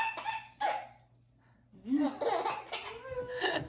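Baby girl laughing, in two bouts: one at the start and a longer one from about two seconds in.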